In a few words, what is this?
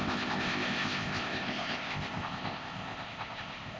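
train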